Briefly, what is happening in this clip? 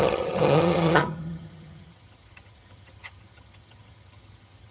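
Aurora A-801 leather skiving machine.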